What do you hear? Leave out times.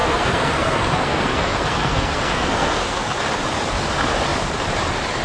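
Wind buffeting the microphone on a ski slope: a steady, loud rushing noise with an uneven low rumble underneath, swelling slightly now and then.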